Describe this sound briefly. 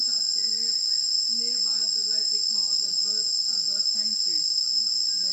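Loud, steady high-pitched insect drone holding two even tones, the typical continuous calling of tropical forest insects, with a faint murmur underneath.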